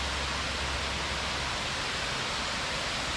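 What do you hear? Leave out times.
Steady rush of water from a multi-tiered waterfall cascading into a pool.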